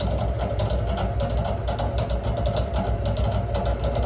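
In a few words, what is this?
drill press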